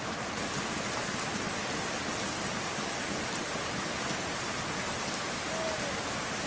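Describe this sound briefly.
Steady rain falling on leafy garden plants: an even, unbroken hiss of drops.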